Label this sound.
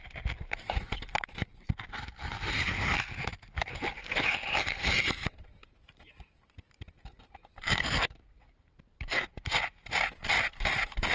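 wind noise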